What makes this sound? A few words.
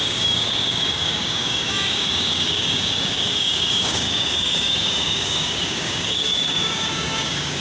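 vehicle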